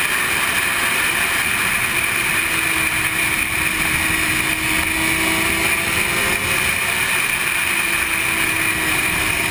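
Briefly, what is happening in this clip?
Sport motorcycle at track speed: steady wind rushing over the microphone, with the engine's note faintly rising and falling underneath as the rider works the throttle.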